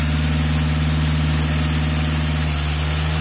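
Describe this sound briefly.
Skoda 1.9 TDI four-cylinder turbo diesel held at about 2200–2500 rpm while turbo-cleaning solution is drawn into its intake.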